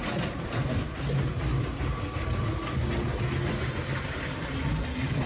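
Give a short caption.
Motorised Lego train running on its plastic track: a steady small-motor hum with scattered small clicks.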